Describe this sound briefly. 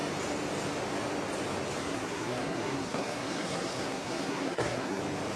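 Veneer splicer machine running: a steady mechanical rush with a low hum underneath.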